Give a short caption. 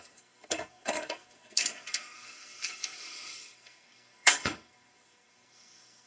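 A series of sharp mechanical clicks and knocks, like small hard parts being handled.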